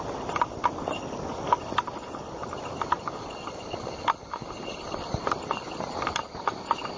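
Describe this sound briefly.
Footsteps walking on a dirt forest trail, with higurashi (evening cicadas) calling steadily behind them.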